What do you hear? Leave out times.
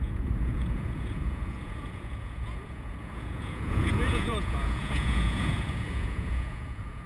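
Airflow rushing over the camera microphone of a tandem paraglider in flight, swelling and easing in strength several times.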